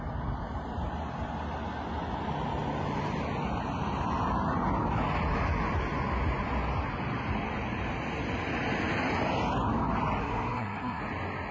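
Road traffic: two vehicles pass one after the other, their tyre and engine noise swelling and fading, the first about halfway through and the second near the end, over a steady low rumble of outdoor air.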